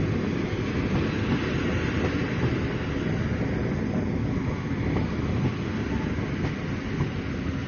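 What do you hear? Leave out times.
Electric locomotive-hauled passenger train rolling past along the platform: a steady rumble of coach wheels on the rails.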